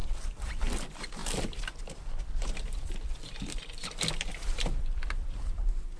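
Scattered knocks and clattering as a netted lobster pot is handled and emptied, over a steady low rumble.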